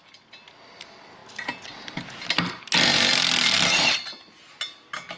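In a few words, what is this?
power drill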